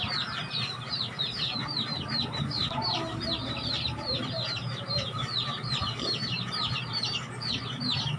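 Chicks peeping steadily in a rapid run of short, high, falling peeps, about five a second.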